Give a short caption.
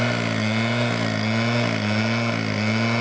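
Two-stroke petrol cut-off saw running at high revs.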